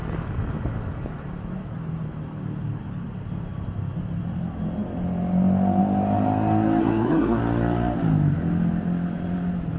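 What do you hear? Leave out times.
Road traffic rumbling steadily.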